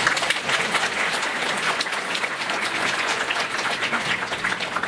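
A crowd applauding, many hands clapping densely; it starts suddenly and thins out a little near the end.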